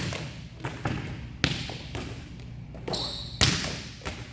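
Volleyballs being hit and bouncing on a hard indoor court floor: about five sharp smacks, each echoing in the hall. A brief high squeak comes a little after three seconds.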